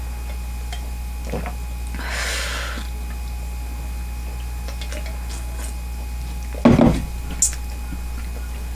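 Drinking from an aluminium beer can, then a sudden loud knock a little past halfway as the can is set down on the table, followed by faint clicks of chopsticks on dishes, over a steady low hum.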